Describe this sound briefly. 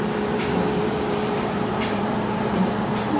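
Panasonic HomeChef 4-in-1 multi-oven running on convection bake: a steady fan hum with a constant low tone.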